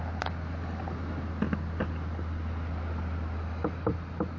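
Two sharp clicks as the hinged clamp arms on a kayak's daggerboard mount are snapped shut, followed by lighter clicks and taps of the hardware being handled, over a steady low hum.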